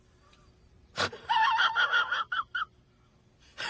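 A sharp click about a second in, then a burst of high-pitched, wavering voice-like sounds, and near the end a voice-like sound sliding steeply down into a low groan.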